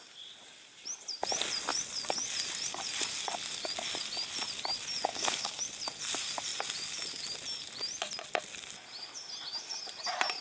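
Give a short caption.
Cooking in a metal pot over a wood fire.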